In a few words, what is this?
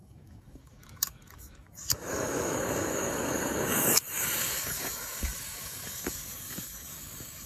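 bottle rocket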